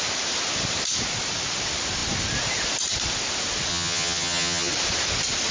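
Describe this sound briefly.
Several short sharp clacks of shashka blades striking one another in sabre fencing, over a steady hiss and low rumble of outdoor noise.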